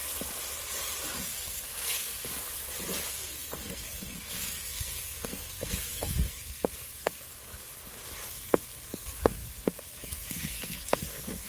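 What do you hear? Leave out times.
Chopped roasted eggplant sizzling in hot masala in an earthenware pot as it is stirred with a wooden spoon.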